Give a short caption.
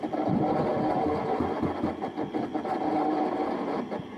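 Small drum concrete mixer running, its motor and turning drum giving a steady mechanical whine with a constant rattle as wet sand-cement mortar tumbles inside.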